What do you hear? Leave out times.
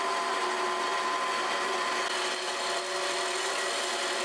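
Metal-cutting bandsaw running steadily through a stainless exhaust tube bend, a continuous loud whine with ringing tones from the tube.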